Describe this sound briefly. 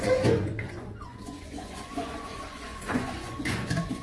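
Large stainless steel pot being washed in a steel sink: water running and splashing, with knocks and scrapes as the pot is tipped and handled against the sink.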